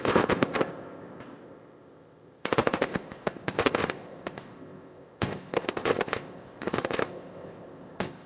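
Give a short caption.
Daytime aerial fireworks display.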